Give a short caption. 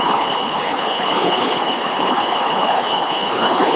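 Outdoor night ambience.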